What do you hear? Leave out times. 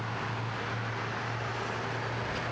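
Diesel engines of front-loading garbage trucks running and pulling away, the engine note rising and falling as they accelerate past, over steady road traffic noise. A brief air-brake hiss is heard late on.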